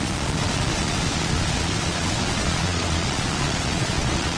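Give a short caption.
Steady rain falling on trees, roofs and lawn.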